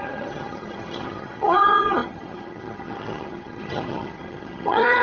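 Cat meowing twice, about three seconds apart, each meow rising then falling in pitch.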